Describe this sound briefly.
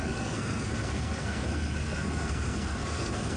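Amphibious tour vehicle's engine running steadily as it cruises on the water, a constant low drone.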